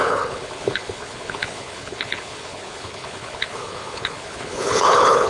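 Scattered light clicks of an iPod touch on-screen keyboard as a web address is typed out, about ten taps with uneven gaps. Two breaths or sniffs close to the microphone, one just after the start and a louder one about four and a half seconds in.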